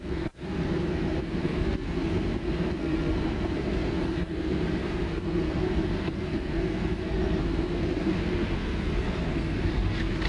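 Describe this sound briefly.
Steady cabin noise of a jet airliner taxiing: a constant engine drone with a strong low hum, heard from inside the cabin.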